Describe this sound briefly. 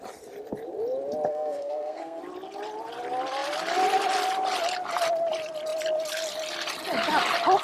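Electric trials bike motor whining, its pitch wavering with the throttle.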